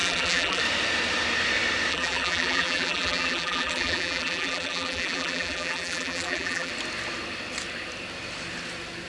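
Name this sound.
passenger train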